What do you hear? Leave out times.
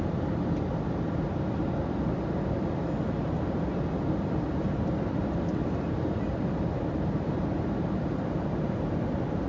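Steady in-flight cabin noise inside a Boeing 737-800 with CFM56-7B engines: a continuous, even drone of engine and air noise that does not change.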